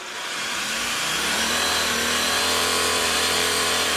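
Model tugboat's electric drive motor spinning its propeller with the boat out of the water. The whine rises in pitch over the first second or so as it spins up, then holds steady.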